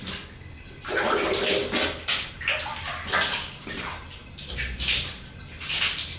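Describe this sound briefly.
Water scooped with a plastic dipper and poured over long hair, splashing down in a string of irregularly spaced pours, about ten in all.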